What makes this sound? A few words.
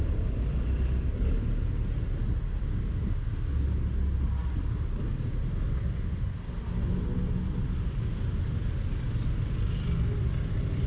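motorcycle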